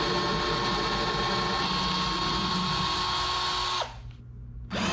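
Power drill running steadily as it bores a handle hole through a drawer front. It stops about four seconds in and starts again under a second later.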